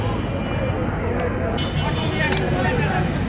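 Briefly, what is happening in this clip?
Many people talking at once, no single voice clear, over a steady low engine rumble.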